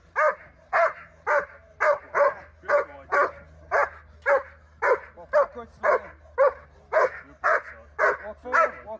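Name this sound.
dog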